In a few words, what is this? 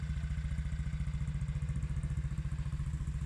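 motorcycle engine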